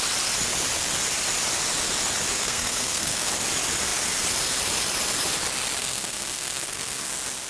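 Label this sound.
bandsaw mill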